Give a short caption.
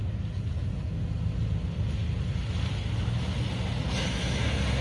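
Jeep Wrangler YJ engine running at low speed as the Jeep drives down the trail.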